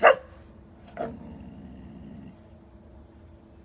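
Pit bull barking once, sharp and loud, then about a second later giving a softer second bark that trails off over about a second.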